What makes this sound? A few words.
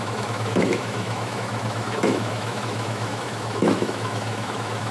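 counting machine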